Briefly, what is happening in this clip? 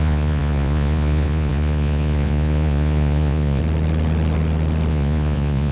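Cessna 140A's engine and propeller running steadily.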